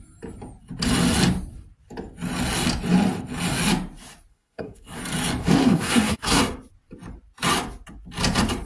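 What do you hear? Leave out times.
A flat hand file rasping across red oak in quick, repeated push strokes.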